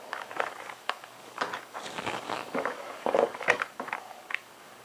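Packaging being handled: the wrapping of long carbon-fibre rotor blades and a small plastic parts bag rustling and crinkling. Irregular light crinkles and taps run through it, with no steady sound underneath.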